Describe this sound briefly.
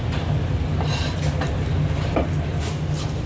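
Heavy Chinese cleaver chopping roast goose on a thick round wooden chopping block: sharp, irregular knocks of the blade through the bird into the wood, over a steady low hum.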